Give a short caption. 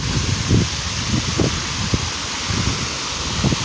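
Fountain jets spraying and splashing into a basin, a steady rushing hiss, with irregular low rumbles of wind buffeting the phone's microphone.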